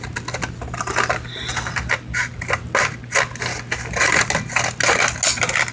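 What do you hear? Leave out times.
Hot Wheels blister pack of plastic and cardboard being worked open by hand: continual crinkling and tearing with many small clicks, and a few louder sharp snaps spread through.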